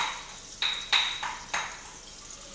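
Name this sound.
clinking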